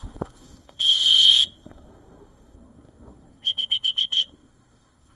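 A dog training whistle: one long blast, then, a couple of seconds later, a quick run of about six short pips. A short knock comes just before the long blast.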